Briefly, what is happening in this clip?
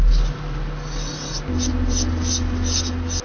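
Close-up work on a refinished wooden rifle stock and handguard on a wooden table: a paint brush brushing finish onto the wood, soft rubbing, and many sharp taps and knocks as the wooden parts are handled and set down.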